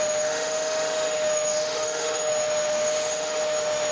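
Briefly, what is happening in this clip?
Canister vacuum cleaner running steadily with an even whine, its hose nozzle being drawn through a St. Bernard's coat to groom out loose hair.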